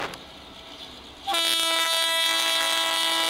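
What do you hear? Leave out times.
Air horn of an EMD GP38 diesel locomotive blowing a chord of several notes, as a train does for a road crossing.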